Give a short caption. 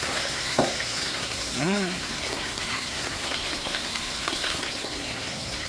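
Whole fish deep-frying in hot oil in a wok over a charcoal fire: a steady, high sizzle that slowly fades.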